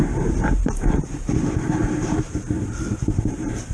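Handling noise from a camera being picked up and moved: rubbing and a low rumble on the microphone, with a sharp knock about a second in and a few small clicks near the end.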